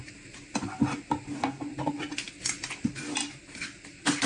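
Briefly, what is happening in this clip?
Eating at a table: utensils clinking and knocking on bowls and plates at irregular moments, along with chewing.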